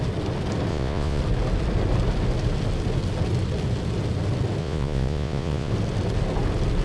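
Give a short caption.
Steady rain ambience with a low rumble underneath, even in level throughout.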